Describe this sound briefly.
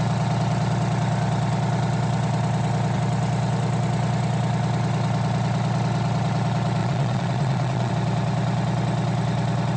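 Detroit Diesel 6V92 two-stroke V6 diesel engine idling steadily, with no revving.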